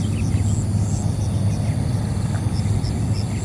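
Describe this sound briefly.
Outdoor field ambience: a steady low rumble with faint, rhythmic insect chirping high above it.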